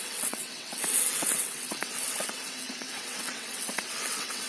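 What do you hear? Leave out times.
Footsteps of someone walking on an asphalt road: scattered light clicks.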